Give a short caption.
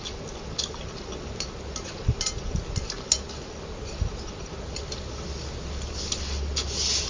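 Spoon clinking and scraping against a plate while eating rice, in irregular small clicks.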